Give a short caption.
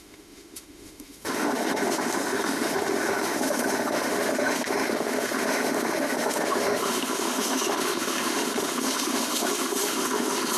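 Running, splashing water in a few cut-together clips.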